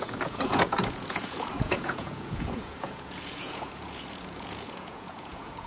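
Spinning reel clicking and ratcheting irregularly while a hooked bass is played on light 4 lb line. A high buzz comes and goes in the second half.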